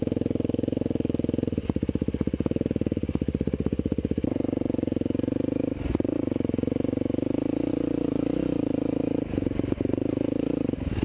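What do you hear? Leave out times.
Husqvarna TE511 dirt bike's single-cylinder four-stroke engine running at a steady trail pace, its pitch wavering slightly with the throttle, with a few brief knocks along the way.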